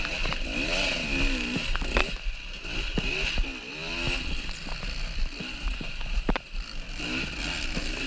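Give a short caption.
KTM EXC 300 two-stroke enduro motorcycle engine revving hard and falling back over and over as the rider works the throttle through the gears, with brief throttle-off dips, heard from on the bike.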